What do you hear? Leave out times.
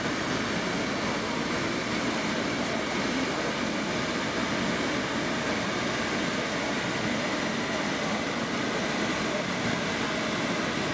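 Two hand-held bamboo tube fireworks (tezutsu hanabi) spraying sparks: the burning powder gives a steady, unbroken rushing hiss.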